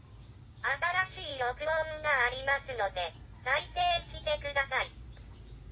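Sharp fax-telephone speaking a recorded female voice prompt in Japanese through its built-in speaker, starting about half a second in and lasting about four seconds, over a low steady hum.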